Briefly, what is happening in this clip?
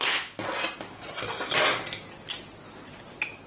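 Carbon-fibre drone frame plates and arms clacking and clicking against each other as they are handled and fitted together.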